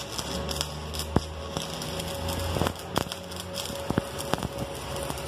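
Stick-welding arc crackling and spitting as a 1/8-inch electrode burns along a steel plate, with sharp pops every second or so. The inverter welder's current has not been adjusted for this electrode size.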